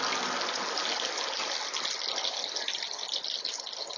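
Slices of sucuk sizzling and crackling in their own fat in an enamel pot on a portable gas cartridge stove.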